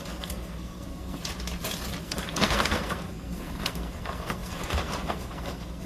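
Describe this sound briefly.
A plastic bag crinkling and rustling as it is handled and opened.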